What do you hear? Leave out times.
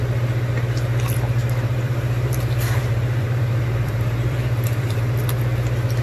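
A greyhound eating soft food from a paper plate: scattered small wet chewing and licking clicks, over a steady low hum that is the loudest sound.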